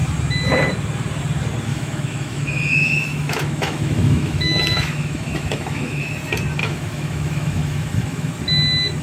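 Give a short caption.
Epson ink-tank inkjet printer printing a test page.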